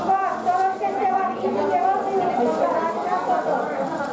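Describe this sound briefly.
People talking in a room, the words indistinct.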